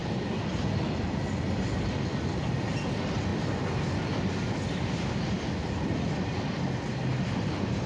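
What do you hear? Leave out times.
WAG-9H electric locomotive hauling a freight train at speed.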